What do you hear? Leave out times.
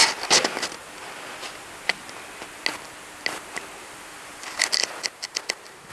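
Scattered sharp clicks and short bursts of rustling in a small elevator car.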